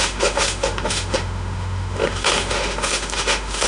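Small scissors of an HX Outdoors EDC 020A knife-scissors tool snipping through corrugated cardboard: a run of quick, short snips, with a pause of about a second near the middle.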